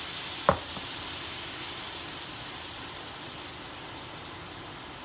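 Almond-flour dosa batter sizzling and steaming on a hot non-stick pan, a steady hiss that slowly fades. Less than a second in, a single sharp clink.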